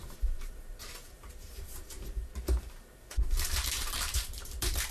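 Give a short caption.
Light rustles and taps of trading cards being handled.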